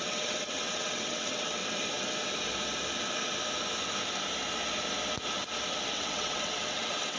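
Air blower forcing air into a charcoal forge while a blade heats: a steady, loud rushing hiss with a faint hum. It cuts off abruptly near the end.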